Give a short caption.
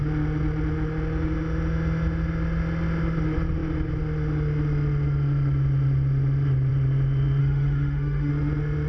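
Sport motorcycle engine running hard at speed, heard from on board the bike, its pitch sliding slowly down and back up several times, over a steady rush of wind on the microphone.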